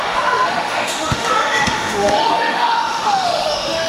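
Spectators chattering in a large covered basketball hall, with a few thuds of a basketball bouncing on the court about half a second apart in the middle.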